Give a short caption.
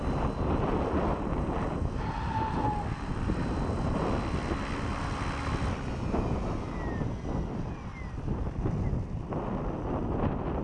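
Electric Align T-Rex 600 RC helicopter in flight.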